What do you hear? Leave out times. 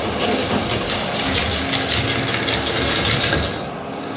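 Märklin F7 H0-scale model diesel locomotive running along the track and passing close by: a steady mechanical running noise from its motor and wheels on the rails.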